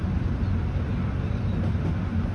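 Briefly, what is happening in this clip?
Steady low mechanical hum with a constant background rush and no clear events.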